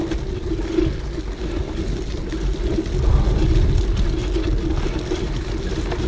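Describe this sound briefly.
Cyclocross bike riding a gravel forest trail: the tyres hum steadily over a low rumble.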